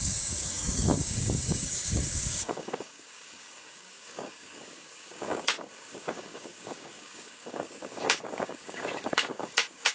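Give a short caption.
Hand-held gas torch burning with a steady loud hiss and low rumbles of flame as it heats a steel bar clamped in a vise for bending; the owner calls the torch improperly adjusted.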